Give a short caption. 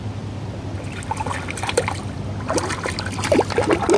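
A small yellow perch splashing at the water's surface as it is pulled in on a fly line, in two flurries of short splashes.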